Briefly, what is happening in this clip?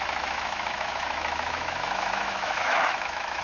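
MTZ tractor's four-cylinder diesel engine running as it tows a car out of a ditch on an icy road. The sound carries on steadily.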